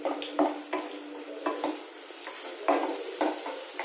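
Wooden spatula stirring chopped onions and green chillies frying in oil in a pan: irregular scrapes and knocks against the pan over a steady sizzle, with one sharper knock about three seconds in.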